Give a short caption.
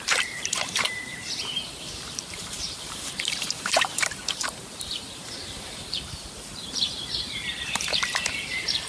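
A young peregrine falcon bathing in a shallow tub of water: faint, scattered splashes as it dips and spreads its wings in the water.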